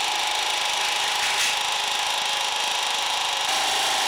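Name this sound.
toy train motor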